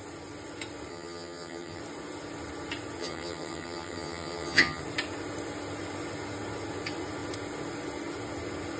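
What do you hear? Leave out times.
Whole spice seeds sizzling in hot oil in a kadai, with many small crackles and pops.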